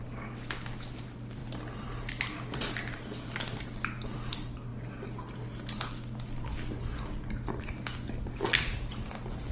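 Crab leg shells being cracked and snapped open by hand for eating, with chewing between: about a dozen sharp, irregular cracks, the loudest near the end.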